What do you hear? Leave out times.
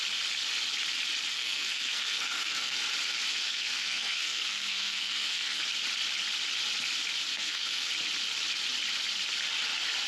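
Marinated boneless chicken frying in a little oil in a pan, a steady sizzle throughout.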